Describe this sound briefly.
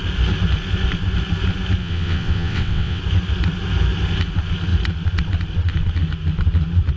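Snowmobile engine running under way along a trail, heard from the rider's seat as a loud, continuous drone.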